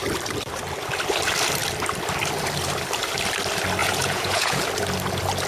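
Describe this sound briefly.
Sea kayak being paddled: double-bladed paddle blades dipping into the sea, giving irregular short splashes and drips over a steady wash of water.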